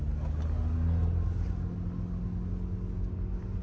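Swapped 1.9 TDI PD150 four-cylinder turbodiesel in a VW Caddy van pulling under hard acceleration, heard from inside the cab: a loud, deep, steady drone that begins abruptly just before and holds on, with a higher tone fading out about a second in.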